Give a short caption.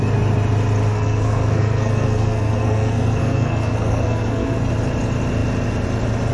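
Detroit Diesel 4-53, a four-cylinder two-stroke diesel, pulling the pickup up through the gears of a manual transmission.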